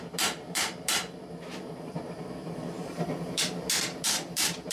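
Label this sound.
hammer and anvil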